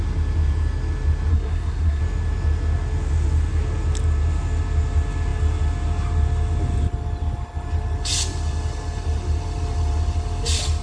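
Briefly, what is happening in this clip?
A diesel train locomotive runs with a steady low rumble while standing at the platform.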